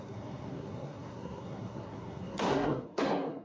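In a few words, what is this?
revolver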